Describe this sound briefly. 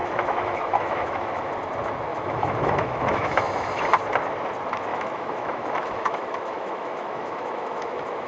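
VW T5 California van creeping along a rough unpaved track at walking pace: tyres crunching over loose gravel and stones, with many irregular clicks and a few louder knocks.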